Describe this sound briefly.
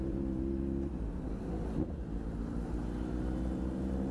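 Kawasaki Z900's inline-four engine under way.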